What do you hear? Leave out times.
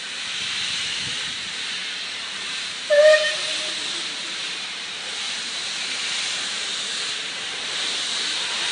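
Two steam locomotives, one of them 35006, moving slowly tender-first and hissing steam from around the cylinders in uneven pulses that grow louder as they draw close.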